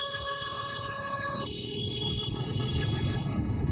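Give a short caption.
Vehicle horns honking in long, steady blasts.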